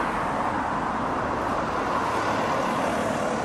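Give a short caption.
Steady road traffic noise with a haze of tyre and engine noise from passing vehicles.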